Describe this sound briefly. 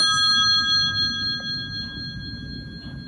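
Western Electric Model 500 rotary telephone's mechanical ringer ringing, its hammer striking two brass gongs, set to the softer setting.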